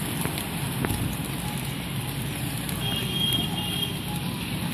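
Steady outdoor background noise: a low rumble with a faint crackle, with a few faint clicks in the first second and a faint high chirp about three seconds in.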